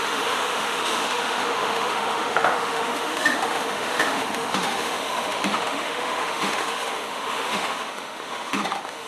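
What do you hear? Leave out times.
Sliced sponge gourd hissing and sizzling in a hot wok, the water just poured in along the wok's edge turning to steam, while a metal spatula scrapes and clicks against the wok as the slices are stir-fried.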